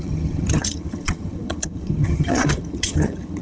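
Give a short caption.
Handling noise as a chain pickerel is landed and unhooked.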